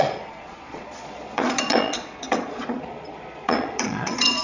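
Stemmed champagne glasses clinking against one another and knocking on plywood shelves as they are set into a minibar's compartments. A series of light, irregular clinks, some ringing briefly.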